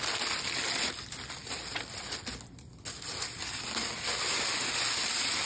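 Plastic packaging bag crinkling and rustling as a replacement IV-arm skin and its vein tubing are pulled out of it, with a brief lull near the middle.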